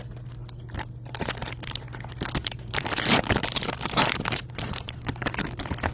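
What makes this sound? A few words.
plastic wrapper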